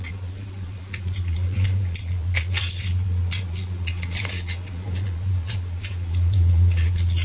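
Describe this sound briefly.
Small, irregular clicks and taps of the Nest thermostat's circuit board and parts being handled and fitted together by hand.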